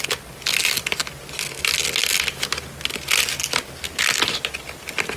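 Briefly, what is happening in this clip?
Hands squishing and pulling apart slime, giving a dense run of irregular crackling, popping clicks. First a blue slime pressed in a bowl.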